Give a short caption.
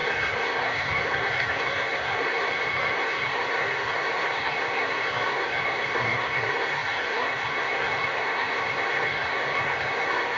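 ServoCity Super Duty SDA8-30 linear actuator's geared DC motor running steadily as the rod retracts, a constant whine.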